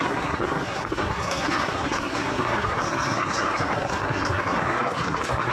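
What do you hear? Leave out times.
An ICF DEMU passenger train running along the line, heard from an open window of the coach: wheels clattering over the rails in a dense stream of clicks over a steady rushing noise.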